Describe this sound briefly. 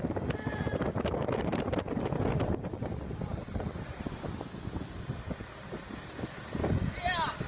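Wind buffeting a microphone moving along a road, over the running noise of traffic and motor scooter engines.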